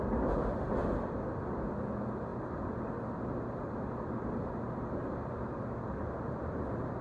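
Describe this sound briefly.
Inside a Tide light rail car (Siemens S70) running between stations: a steady rumble of wheels on rail.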